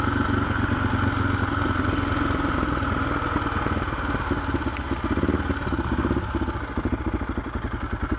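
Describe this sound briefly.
CCM 604e supermoto's single-cylinder engine running under way. It eases off briefly.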